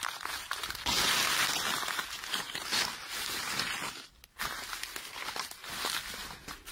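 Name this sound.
dry leaves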